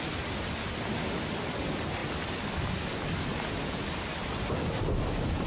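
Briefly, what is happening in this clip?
Heavy rain falling steadily, with thunder rumbling.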